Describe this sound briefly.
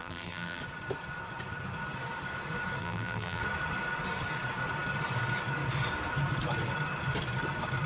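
Wood lathe running with a steady hum while a hand-held turning chisel scrapes and cuts a spinning wooden baluster. The cutting hiss comes and goes in short strokes as the tool is worked along the shape.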